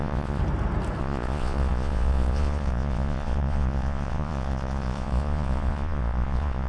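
Wind buffeting the microphone: a steady low rumble with no clear tone. A short high chirp sounds once near the end.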